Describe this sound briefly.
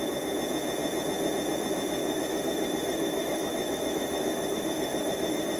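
Bosch WFM4030 washing machine's drum and motor running steadily in the spin between rinses, a high motor whine over the churn of foamy water in the drum. The load is heavily over-sudsed, the condition that makes this machine sudslock and hold back its 800 rpm spin.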